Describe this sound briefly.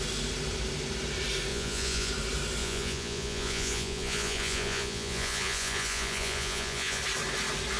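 Steady running hum and hiss of a workshop machine.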